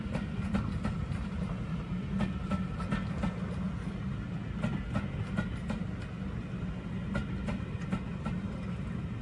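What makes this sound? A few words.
diesel train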